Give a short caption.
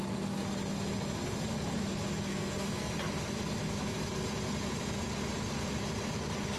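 Caterpillar C13 ACERT diesel engine of a NABI 40-foot transit bus, heard from the rear seats, running steadily.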